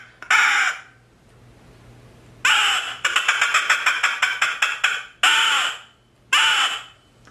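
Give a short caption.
Squirrel bark imitated on a single-reed coon squaller call. Air is sucked in through the reed in quick short bursts.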